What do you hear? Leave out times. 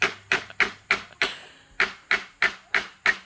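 Hammer driving a nail into a wooden slat.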